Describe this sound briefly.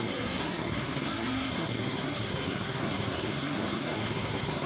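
Stels 500GT ATV engine running at idle.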